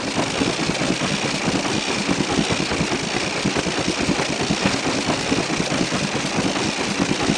This is a combination of a percussion ratchet and a spinning cloth belt. It can be used as a sound for a toy or any fun whirring thing.